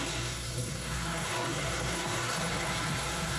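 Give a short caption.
Home-built quadcopter drone hovering, its electric motors and propellers buzzing steadily as a stack of tones that waver slightly in pitch.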